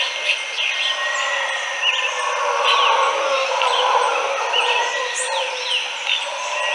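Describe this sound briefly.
Howler monkeys howling, a dense, drawn-out chorus that swells and eases, under many birds chirping and calling.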